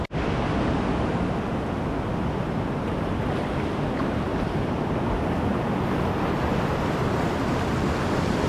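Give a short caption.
Whitewater river rapids rushing, a steady loud noise of moving water.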